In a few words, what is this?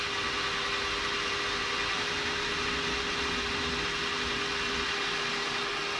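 milling machine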